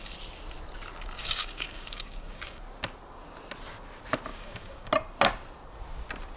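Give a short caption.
Lemon juice dripping and squeezing into a plastic basin.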